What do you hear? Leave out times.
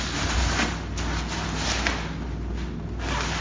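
Nylon carrying bag of a pop-up tent rustling as it is handled and opened, in several stretches with short pauses between.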